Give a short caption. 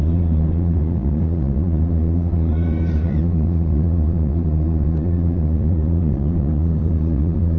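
Steady, loud, low cabin noise of a jet airliner climbing after takeoff: engine thrust and rushing air heard from a window seat over the wing.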